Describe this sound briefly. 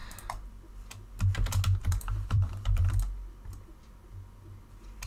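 Computer keyboard being typed on in several short bursts of keystrokes separated by pauses, each burst carrying heavy low thuds.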